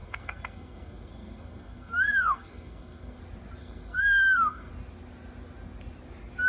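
Indian ringneck parakeet whistling: three short clear whistled notes about two seconds apart, each rising then falling in pitch, after a few quick soft clicks about half a second in.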